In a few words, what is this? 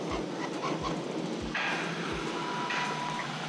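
RC truck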